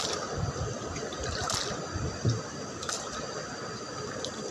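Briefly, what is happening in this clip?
Water lapping and dripping gently against a small outrigger boat, with a few light clicks scattered through.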